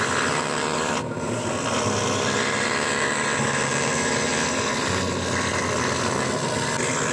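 Scroll saw running and cutting thin plywood: a steady sawing noise over the motor's low hum, with a brief break about a second in.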